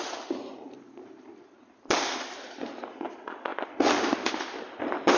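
Diwali firecrackers and fireworks going off: four sudden loud bangs spaced one to two seconds apart, each fading out over about a second.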